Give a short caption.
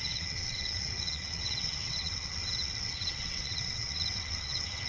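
Crickets chirping in a steady night chorus: one continuous high trill.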